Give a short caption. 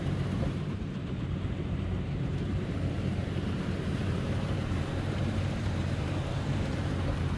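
Yanmar rice combine harvester running steadily as it harvests standing rice: a continuous engine drone with a low, level hum.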